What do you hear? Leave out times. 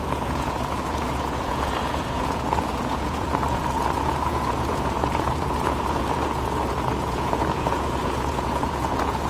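Heavy rain falling steadily, a dense unbroken hiss of drops with a steady low hum underneath.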